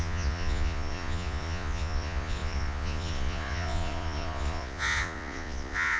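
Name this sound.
crow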